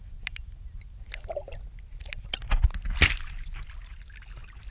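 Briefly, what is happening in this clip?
Muffled underwater sound from a submerged camera.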